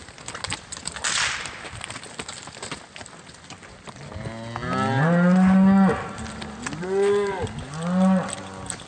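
Cattle mooing: one long moo about halfway through, then two shorter moos close together. A single sharp crack comes about half a second in.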